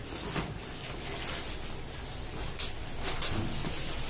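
Rustling and crinkling of shiny gift wrap, packaging and cloth being handled, with a couple of sharper crackles about three seconds in.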